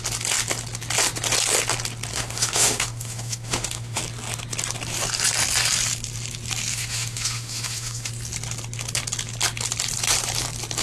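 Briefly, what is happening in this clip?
Foil trading-card pack wrappers crinkling and tearing in irregular bursts as Panini Select packs are ripped open and the cards handled, over a steady low hum.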